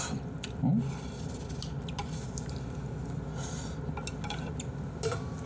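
Ramen noodles slurped in one short noisy pull at the start, then wooden chopsticks clicking against the bowl several times. A brief hum from the eater comes about a second in.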